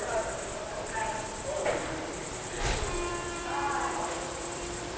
from/behind window, Mladinska, Maribor, Slovenia - night cricket
summer night sounds